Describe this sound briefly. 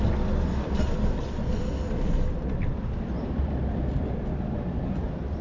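Electric tram passing close by.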